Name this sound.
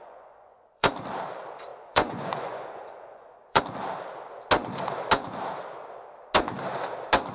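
pistol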